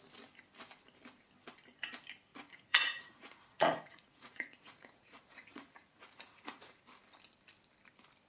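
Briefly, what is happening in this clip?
Chewing a bite of pan-fried breaded chicken schnitzel, with many small crackles from the breading.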